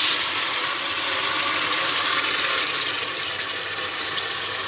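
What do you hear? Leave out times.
Pepper and onions frying in hot oil in a steel pot, a steady loud sizzle with a few knocks before it starts.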